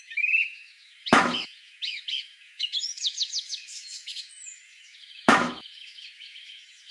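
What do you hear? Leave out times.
Birds chirping and twittering.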